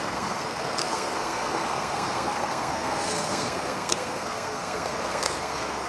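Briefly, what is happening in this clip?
Steady rushing of river water flowing past.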